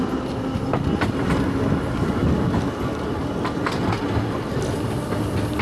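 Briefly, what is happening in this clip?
Narrow-gauge electric tram running along the line: a steady rumble and rattle of the car, with a few pairs of sharp clicks from the wheels on the track.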